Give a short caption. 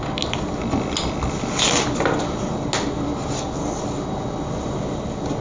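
Small plastic Lego pieces clicking and tapping against each other and the wooden tabletop as they are picked up and pressed together.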